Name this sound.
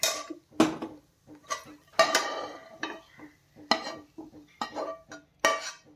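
spatula scraping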